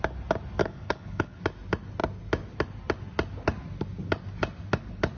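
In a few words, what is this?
hammer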